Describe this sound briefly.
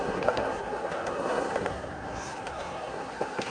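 Skateboard wheels rolling on smooth concrete as the skater pushes along, with a few sharp clacks of the board.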